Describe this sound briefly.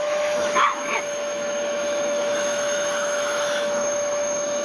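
Vacuum cleaner running with a steady whine while a dog barks at it.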